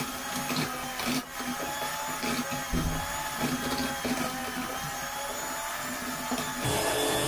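Electric hand mixer running, its beaters whisking egg yolks with sugar and salt in a bowl; a steady motor whine that turns louder and rougher near the end.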